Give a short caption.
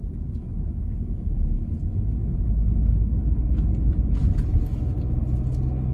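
Car driving on a narrow road, heard from inside the cabin.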